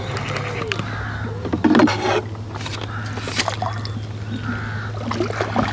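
A hooked tench splashing and thrashing at the water's surface as it is played in and drawn over a landing net, loudest about one and a half seconds in. A crow caws now and then in the background.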